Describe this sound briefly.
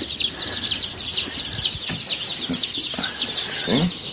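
A crowd of baby chicks peeping nonstop, a dense stream of short, high, falling peeps, with a few light knocks as they are handled.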